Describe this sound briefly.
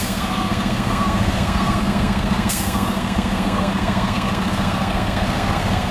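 Diesel engine of a snowplow salt-spreader truck running as it manoeuvres.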